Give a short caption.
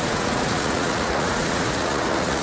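Onboard sound of an HK Skipper electric RC floatplane in flight: its electric motor and propeller running steadily under a heavy rush of wind over the camera.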